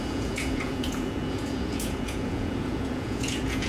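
Eggshell being pulled apart by hand over a bowl of flour, the egg dropping into the bowl, with a few faint crackles and clicks of shell.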